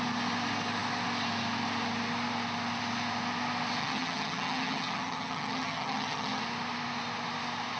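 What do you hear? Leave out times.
John Deere self-propelled forage harvester running at working speed, picking up and chopping a swath of wilted grass for haylage, with a steady mechanical hum under a dense wash of noise.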